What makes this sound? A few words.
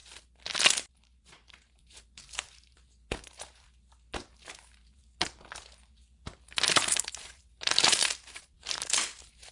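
slime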